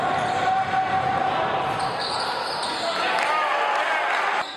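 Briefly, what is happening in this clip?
Live sound of an indoor high-school basketball game in a gym: spectators' voices and shouts, with a basketball bouncing on the hardwood floor. The sound changes abruptly several times where game clips are cut together.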